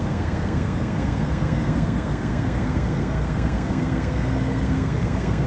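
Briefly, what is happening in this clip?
Steady low rumble of an idling engine, with a faint hum and no sudden sounds.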